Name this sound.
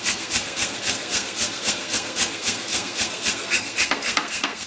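power hammer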